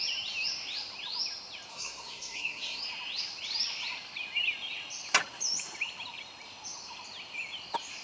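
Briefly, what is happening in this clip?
Many birds chirping and calling at once in quick down-slurred notes, over a steady high insect drone.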